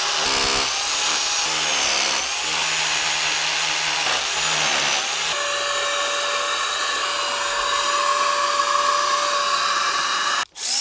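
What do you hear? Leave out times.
Bosch hammer drill boring holes into a masonry wall, its motor speeding up and slowing down several times as each hole is started and finished.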